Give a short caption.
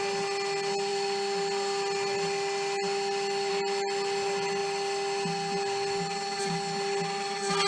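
CNC router spindle running with a steady high whine while a small end mill carves a stamp design into a blue plastic block. The cutting noise rises and falls along the toolpath.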